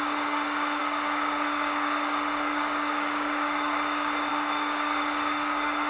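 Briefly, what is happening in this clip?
Electric heat gun running steadily, its fan motor humming at a constant pitch over a strong rush of blown air.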